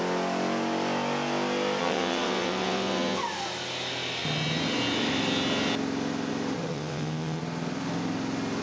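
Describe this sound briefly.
Twin-turbo 363 cubic inch Ford Windsor V8 running under load on a chassis dyno, driving the rollers.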